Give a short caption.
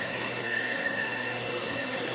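Bridgeport vertical milling machine's spindle running steadily at speed, with a steady whine over a hiss, while a small file is held against the spinning stepped aluminium part to break its corners.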